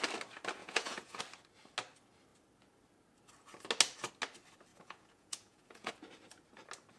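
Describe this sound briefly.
Clear plastic zip-lock bag crinkling and clicking as fingers handle it and work along its zip seal, in two spells of small crackles with a short pause between.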